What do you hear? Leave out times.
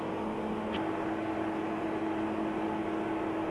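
Steady electrical hum from a room of motor-control and DC thyristor drive panels, with several held tones over a faint whir.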